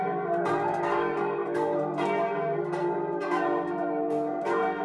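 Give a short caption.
Three rust-covered 1954 steel church bells, swung by electric bell motors, ringing together in a full peal heard close up inside the bell chamber. Their clapper strikes overlap in a steady, uneven stream over a long, loud ring of several tones.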